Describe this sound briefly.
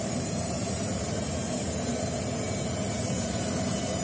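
Airbus A310 turbofan engine starting up.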